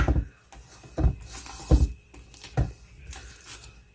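Silicone spatula folding whipped topping into a thick no-bake cheesecake filling in a stainless steel bowl: soft, squelching strokes that scrape and bump against the metal, about one a second.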